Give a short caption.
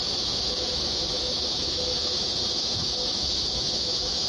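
Steady high-pitched drone of a cicada chorus in the trees.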